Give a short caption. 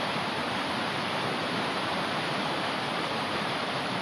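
Fast-flowing mountain stream rushing over rocks as white water, a steady, even rush.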